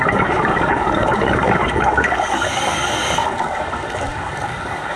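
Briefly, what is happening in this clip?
Scuba diver's regulator breathing underwater.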